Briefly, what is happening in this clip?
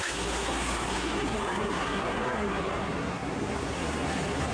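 Heavy container and box trucks passing one after another, diesel engines running and tyres rushing, each pass swelling and fading. A horn toots among the traffic.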